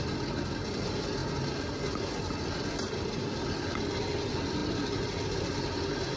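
Barwell electric peanut roaster running with its stirring arm turning coffee beans under the glass lid, a steady noise, with a few sharp pops about one and a half, two and a half and three and a half seconds in, the one near the middle the loudest: coffee beans cracking in first crack.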